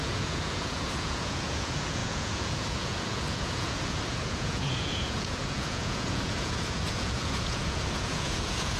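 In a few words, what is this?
surf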